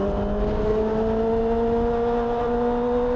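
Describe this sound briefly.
Kawasaki ZX-25R's 250 cc inline-four heard from the saddle through a Yakuza R7 aftermarket exhaust, its high-pitched note rising and falling with the throttle on a road ride.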